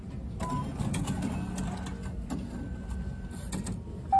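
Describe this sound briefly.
Automatic betting-ticket vending machine printing a ticket: its printer mechanism clicking rapidly over a steady mechanical whir.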